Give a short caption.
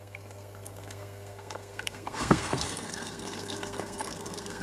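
Vestel-built Panasonic front-loading washing machine with its drum spinning and the motor humming.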